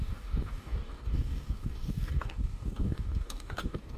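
Mountain bike riding over a rough dirt and gravel trail: tyres crunching on the gravel, the bike knocking and rattling over bumps, and wind rumbling on the microphone.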